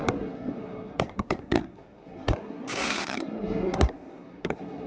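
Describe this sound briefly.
Aerial fireworks going off in quick succession.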